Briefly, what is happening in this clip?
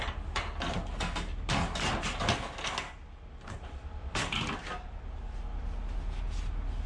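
Ratchet straps and their metal hooks and buckles being handled on a curtainsider trailer's load bed: irregular sharp clanks and clicks, some in quick clusters, over a steady low rumble.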